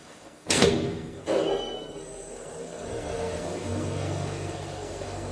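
A modernized KONE elevator's doors shutting with two loud clunks just under a second apart, about half a second in. The car then starts off with a steady low hum under a thin high whine.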